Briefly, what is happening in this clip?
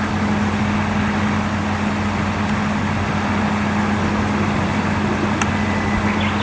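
Steady low mechanical hum with a constant two-tone drone, unchanging throughout.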